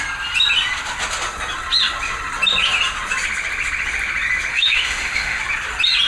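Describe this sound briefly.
Many American Singer canaries singing together: long rolling trills.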